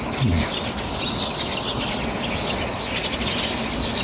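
Small birds chirping faintly and repeatedly over a steady outdoor background hiss. A brief low sound, rising in pitch, comes about half a second in.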